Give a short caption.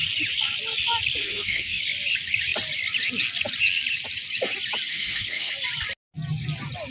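Dense, steady chirring of insects fills the high range, with faint voices underneath.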